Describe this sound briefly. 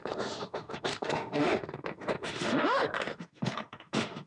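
Zippers on padded, zippered camera accessory cases being pulled open and shut, a run of short rasping zip strokes mixed with light clicks and rustle as the cases are handled.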